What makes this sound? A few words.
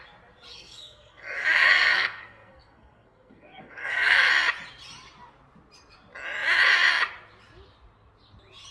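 macaw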